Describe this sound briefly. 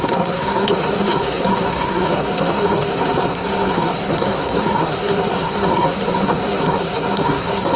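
Meat juices and fat sizzling with scattered small pops on a roasting beef tri-tip, over the steady hum of the Breville Smart Oven Air's convection fan.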